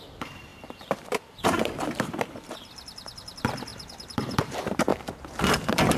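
Knocks of a basketball bouncing on pavement, with a louder cluster of knocks and rattles about five and a half seconds in as a player dunks, ball and hand striking the rim and backboard of a driveway hoop.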